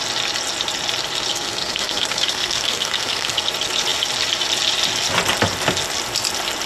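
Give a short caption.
Scallops searing in a stainless steel skillet, the bubbling fat sizzling and crackling steadily.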